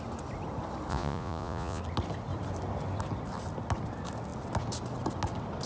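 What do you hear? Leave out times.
A basketball bouncing on an outdoor hard court as it is dribbled.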